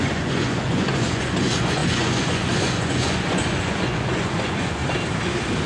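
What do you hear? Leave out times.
Freight train of hopper cars rolling past, its wheels clacking steadily over the rail joints with frequent short metallic clanks throughout.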